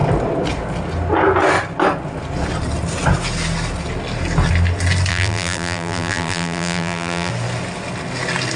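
Kitchenware handled at a sink: three sharp clattering knocks about a second in, as of a plastic bowl being set down, another knock about three seconds in, then lighter clicks and handling sounds as chicken is worked on a cutting board.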